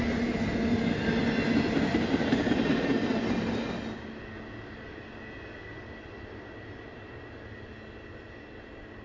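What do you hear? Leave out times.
Intermodal freight train cars rolling past, steel wheels running on the rails with a steady high wheel squeal.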